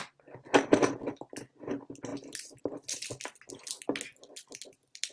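Handling noise: fingers gripping, rubbing and tapping on the recording phone or camera as it is repositioned, a string of irregular scrapes and clicks.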